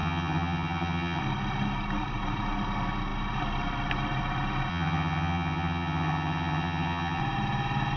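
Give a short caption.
A vehicle driving steadily: the engine runs at an even pace under constant road and tyre noise. A faint whine slowly rises and falls in pitch as the speed changes.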